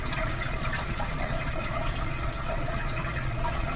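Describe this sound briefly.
Water running steadily from a bathroom sink tap into the basin, with a low steady hum beneath it.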